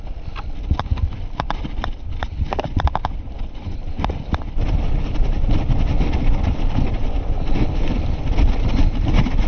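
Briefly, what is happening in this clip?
Fat bike ridden over packed snow, with a heavy rumble from the tyres and frame and sharp rattling knocks from bumps.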